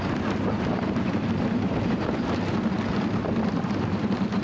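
Wooden roller coaster train running at speed along its track, a steady loud rumble with constant rattling from the wheels and cars, heard from on board.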